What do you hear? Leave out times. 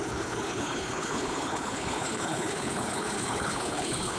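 Class 37 diesel locomotive 37716 pulling away under power.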